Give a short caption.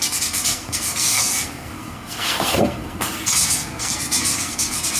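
Thick Sharpie marker rubbing and scratching across card stock in many short strokes as names are hand-lettered.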